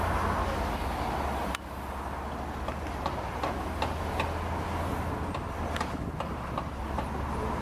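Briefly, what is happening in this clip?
Truck-mounted concrete pump working: a steady diesel engine drone with scattered sharp metallic knocks.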